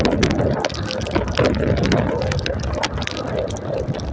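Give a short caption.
Wind buffeting the microphone on a moving motorcycle in heavy rain, over the low rumble of the engine and tyres on the wet road, with many short taps of raindrops hitting.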